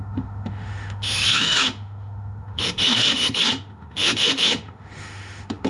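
Cordless drill driving short screws through a metal picture hanger into a plastic cooler lid. There is one longer run with a rising motor whine about a second in, then groups of short trigger bursts as the screws are seated.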